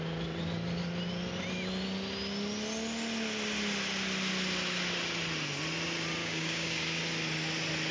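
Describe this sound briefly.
Super semi pulling truck's diesel engine running flat out under heavy load as it drags a weight-transfer sled.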